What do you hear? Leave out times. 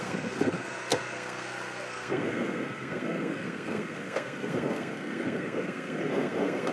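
Hammer blows on wood.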